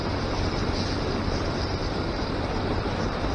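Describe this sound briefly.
Honda Grom's single-cylinder 125 cc engine running steadily while the motorcycle is ridden, with wind noise on the action camera's microphone.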